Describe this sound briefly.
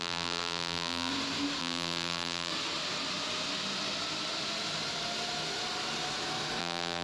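A rubber-tyred Santiago Metro Line 2 train running through the station, its traction motors giving a steady whine over rolling noise, the whine slowly rising in pitch.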